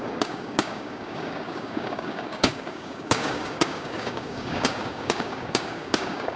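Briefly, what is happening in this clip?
Aerial fireworks shells bursting in rapid succession.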